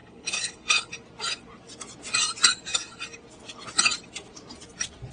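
Cutlery scraping and clinking against a plate in a series of short, irregular scrapes and clicks.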